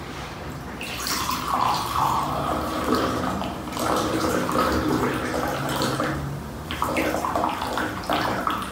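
Cola being poured into a drinking glass in a steady stream, which breaks into trickles and drips near the end.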